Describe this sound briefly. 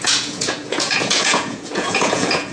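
A dog nosing and pawing at a round plastic treat-puzzle feeder, giving a long run of irregular plastic clicks, taps and clatter as the lids slide and the disc shifts on the floor.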